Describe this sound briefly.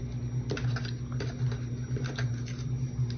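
Light clicks and ticks of thin wire and a small metal star being handled on a plastic craft mat, scattered and irregular, over a steady low hum.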